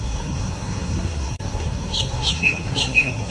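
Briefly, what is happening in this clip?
Marsh ambience: a steady high-pitched insect drone over a low rumble.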